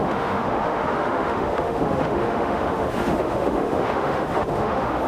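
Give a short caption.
Wind rushing over the camera microphone of a skier going downhill at speed: a loud, steady roar.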